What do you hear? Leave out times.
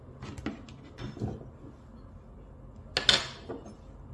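Kitchenware handled on a wooden table: irregular clinks, taps and knocks of a spoon, a plastic bowl, a yogurt tub and a glass jar as yogurt is turned out into the bowl. A low steady hum runs underneath.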